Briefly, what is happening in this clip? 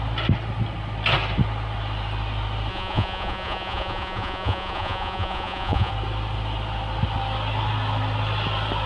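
Diesel engine of a tracked hydraulic excavator running steadily at work as it scoops sand and loads a tipper truck.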